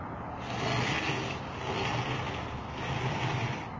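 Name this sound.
wind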